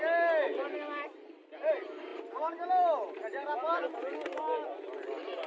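Men's voices shouting drawn-out calls, each rising and then falling in pitch, over the murmur of a crowd.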